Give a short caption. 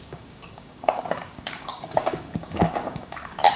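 Close-miked mouth sounds of raw honeycomb being bitten and chewed.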